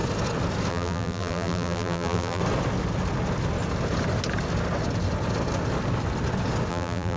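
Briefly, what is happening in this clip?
Rain falling steadily on a car's roof, heard from inside the cabin as an even, unbroken hiss.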